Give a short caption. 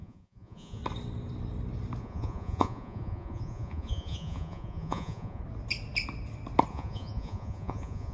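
Tennis ball being hit back and forth on a hard court.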